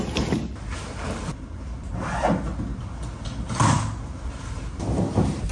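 Knocks and clicks of someone handling things and moving about a room, the loudest a sharp knock about three and a half seconds in; near the end a door's lever handle clicks.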